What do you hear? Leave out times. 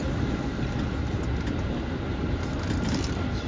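Steady low rumble of an electric local train running along the track, heard from on board, with faint clicks and a thin steady whine above it.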